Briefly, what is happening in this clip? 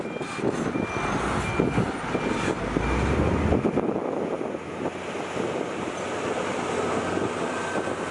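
Diesel engines of heavy road-building machines, a motor grader and a road roller, running steadily under work.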